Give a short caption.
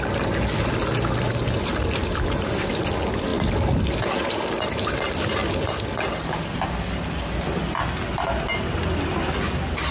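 Fried rice stir-frying in a steel wok: a steady sizzle, with frequent sharp clanks of the metal spatula scraping and striking the pan.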